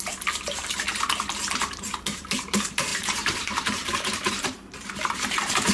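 Wire whisk beating eggs and honey in a stainless steel bowl: rapid clinking and scraping of the wires against the metal, with a brief pause just under four and a half seconds in.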